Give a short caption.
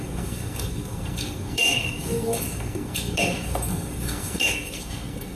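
Metal forks and knives clinking and scraping against ceramic plates during a meal.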